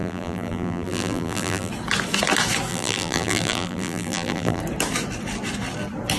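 Plastic bag of grated Parmigiano crinkling as it is shaken over a plate, with a fork clicking on the ceramic plate. The clicks and crinkles cluster from about one and a half to three and a half seconds in, with a few single sharp clicks after.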